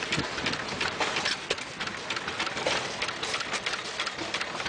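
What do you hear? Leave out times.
Small gas engines running: a steady mechanical clatter with fast, even ticking.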